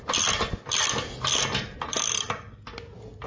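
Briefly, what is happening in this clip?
Ratchet wrench clicking in bursts on its back strokes as it turns a nut down a bolt, drawing a 3D-printed seal press that pushes oil seals into a tire carrier's pivot.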